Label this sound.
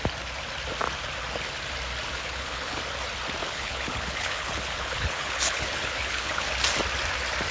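creek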